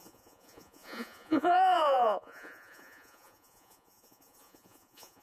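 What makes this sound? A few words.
cat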